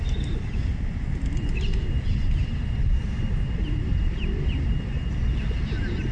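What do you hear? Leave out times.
Small birds chirping and twittering over a steady low rumble.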